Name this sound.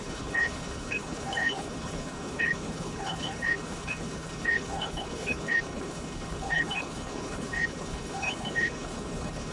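patient monitor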